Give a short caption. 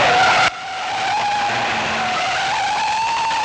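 Ford 427 V8 race-car engine running hard, its pitch rising and falling repeatedly as the car is driven through turns.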